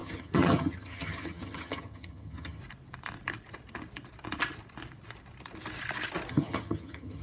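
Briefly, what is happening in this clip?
Plastic strapping band strips rustling, scraping and clicking irregularly as they are tucked and pulled through a tight weave.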